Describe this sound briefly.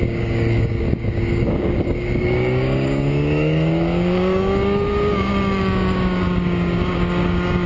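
Motorcycle engine running under way, heard from the bike itself with steady wind noise over the microphone.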